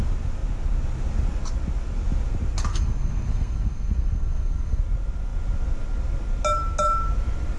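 A metal measuring spoon clinks against a glass mixing bowl: a couple of faint taps early on, then two sharp clinks near the end, after which the glass rings on briefly. A steady low hum runs underneath.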